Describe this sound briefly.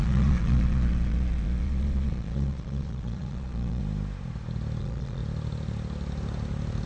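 Porsche 991.2 GT3 RS's 4.0-litre flat-six running through an iPE straight-pipe exhaust at low speed, its pitch rising and falling with throttle blips.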